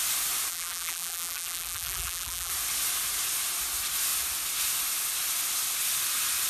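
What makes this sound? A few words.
molten metal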